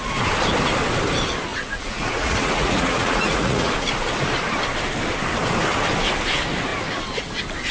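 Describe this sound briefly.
Ocean waves washing in.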